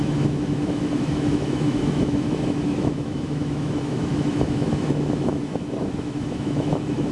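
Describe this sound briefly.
Floor-standing air conditioner running.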